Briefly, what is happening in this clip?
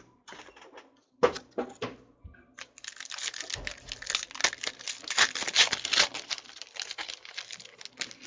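Foil wrapper of a Panini Prizm trading-card pack crinkling and tearing as it is opened by hand. A few scattered clicks and crackles come first.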